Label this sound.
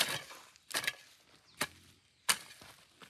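chopping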